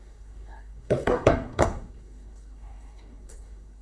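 Tableware clinking: a bowl being set down among plates and glasses on the dining table, a quick cluster of three sharp knocks about a second in, the middle one loudest.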